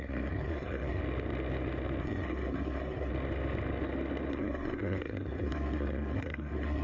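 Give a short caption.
Classic scooter's small two-stroke engine running at a steady cruise while riding on a gravel road, with a loud, constant rumble and crackle from the road and the ride.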